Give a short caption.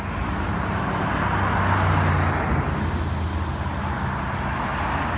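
Street traffic recorded on location.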